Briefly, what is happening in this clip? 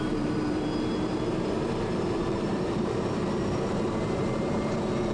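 Cessna Grand Caravan's PT6A turboprop engine starting.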